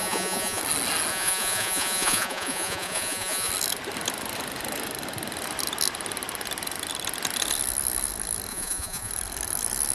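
Lever-brake spinning reel clicking as a hooked red sea bream pulls line off it during the fight, over the steady wash of waves on rocks.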